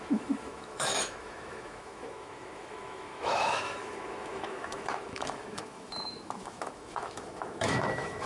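A man breathing out hard a few times, his mouth burning from Carolina Reaper chili sauce. A steel pot clinks, and there are two short high beeps from an induction hob.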